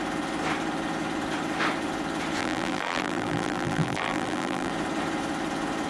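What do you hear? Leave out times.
Film projector running.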